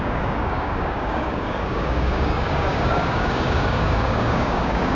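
Steady road traffic noise from a city street, growing slightly louder in the second half.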